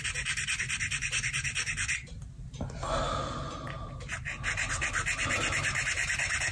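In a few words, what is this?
sanding stick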